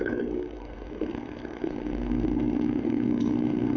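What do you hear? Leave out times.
Close-miked biting and crunching of hard, brittle mineral pieces.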